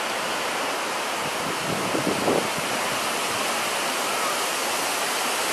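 Strong typhoon wind blowing steadily through trees and bushes, an even rushing hiss of leaves, with a brief stronger gust about two seconds in.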